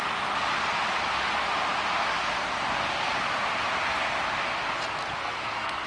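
Freeway traffic noise: a steady hiss and rumble of passing vehicles.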